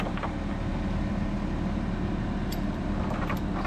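Engine of a rented lifting machine running steadily, with a few light clinks near the start and again around three seconds in.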